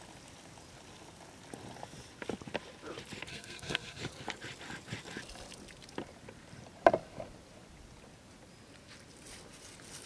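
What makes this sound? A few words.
water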